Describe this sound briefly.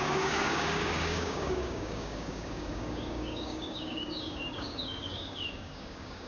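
A motor vehicle passes close by.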